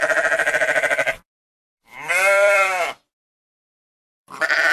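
Sheep bleating three times: a first quavering bleat of about a second and a half, a second that rises and falls in pitch, and a third beginning near the end.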